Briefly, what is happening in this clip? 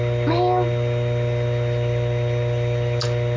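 Steady electrical hum, a low drone with several fixed higher tones above it, picked up by a webcam microphone.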